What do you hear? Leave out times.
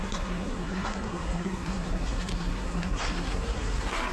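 A steady engine hum over a low rumble of wind on the microphone.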